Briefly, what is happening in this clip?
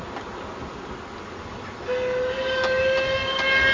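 Whistle of a narrow-gauge Llanberis Lake Railway locomotive.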